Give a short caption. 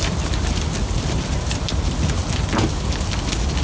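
Hooves of a flock of Zwartbles sheep walking on a muddy, stony track: faint, irregular clicks and scuffs.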